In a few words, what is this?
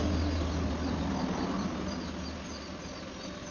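vehicle engine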